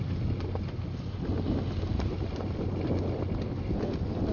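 Wind buffeting the microphone: a steady low rumble, with a few faint clicks scattered through.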